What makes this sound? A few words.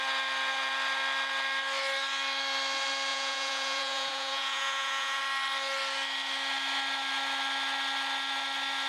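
multi-tool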